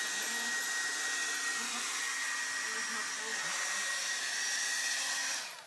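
A steady electric blower motor running with a faint whine, winding down and cutting off about five and a half seconds in.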